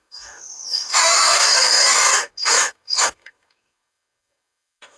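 Power drill driving a screw: the motor spins up and runs steadily for about a second, then gives two short bursts as the screw is snugged down.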